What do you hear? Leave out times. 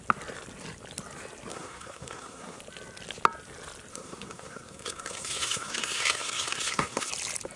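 Tamarind curry base simmering and bubbling in a large aluminium pot while a coconut-shell ladle stirs it, with a couple of sharp clicks.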